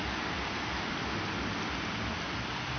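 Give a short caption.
Heavy rain pouring down onto a flooded street, a steady dense hiss of rain on water.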